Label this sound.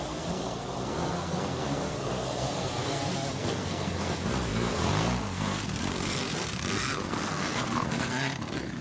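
motorcycle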